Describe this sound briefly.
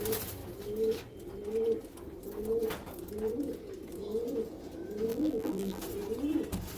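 A flock of domestic Madrasi pigeons cooing in a loft, many short, overlapping calls repeating all through.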